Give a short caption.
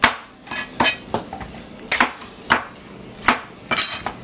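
Chef's knife chopping tomatoes on a plastic cutting board.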